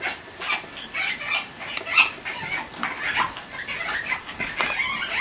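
A dog whining and yipping excitedly in short high cries, several a second, worked up because its food is being got ready.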